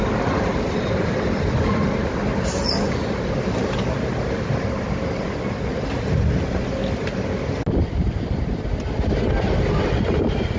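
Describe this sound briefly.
Outdoor city ambience: a steady noisy rumble.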